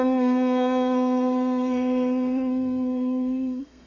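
A man's voice holding one long hummed note at a steady pitch, as in a chant, that stops abruptly shortly before the end.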